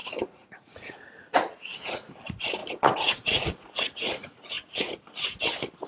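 A No. 5 hand plane taking quick repeated shavings from a glued-up cherry panel, worked at a diagonal to flatten its high spots. The soft rasping strokes come faster and more evenly in the second half, about three a second.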